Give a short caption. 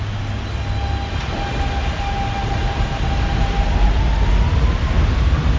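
New York City subway train pulling out of an elevated station: its electric traction motors whine, rising in pitch as it accelerates, over a low rumble of wheels on the elevated track structure that builds and stays loud.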